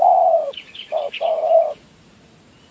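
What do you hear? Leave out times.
Spotted dove cooing.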